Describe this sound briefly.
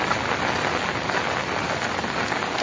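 Heavy rain falling steadily: a constant hiss with many close drops tapping.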